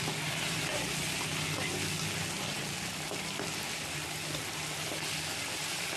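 Chopped tomatoes, onions and green chillies sizzling in oil in a metal kadai, the tomato-onion masala base frying until the tomatoes turn soft. A metal spoon stirs and scrapes through it, giving a few scattered clicks against the pan.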